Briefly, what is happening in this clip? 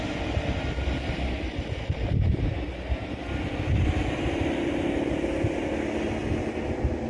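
WestfalenBahn Stadler KISS double-deck electric multiple unit rolling slowly past.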